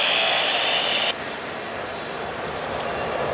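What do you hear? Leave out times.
Freight cars of a Norfolk Southern manifest rolling past at track speed.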